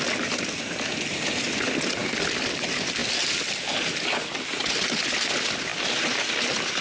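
Mountain bike riding fast down a rough trail: tyres rolling and crunching over dirt, roots and rocks, with a steady clatter of the bike rattling and many sharp knocks from the wheels hitting obstacles.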